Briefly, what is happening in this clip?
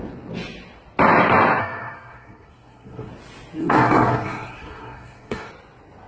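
A series of about seven sharp knocks at uneven spacing, each ringing briefly: milk jugs of frothed milk knocked and set down hard on the counter.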